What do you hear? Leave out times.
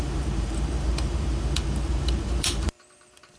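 Steady low background rumble with a few small clicks as the glued plastic and metal parts of a toy train tender truck are handled.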